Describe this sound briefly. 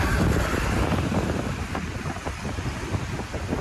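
City road traffic noise with wind buffeting the microphone.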